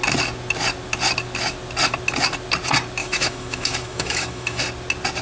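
Small parts of an MBS-10 stereo microscope's eyepiece head scraping and clicking faintly as a bushing is worked by hand onto the hinge axle. The scrapes come irregularly, with one sharper click about two and a half seconds in.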